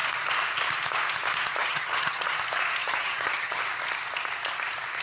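An audience applauding, the clapping slowly fading toward the end.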